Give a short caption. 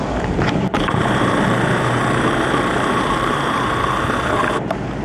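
Steady distant urban background rumble.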